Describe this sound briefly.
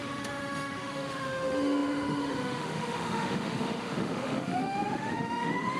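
Fire truck siren heard from inside the cab over engine and road noise. A long wail falls slowly in pitch, rises and falls again.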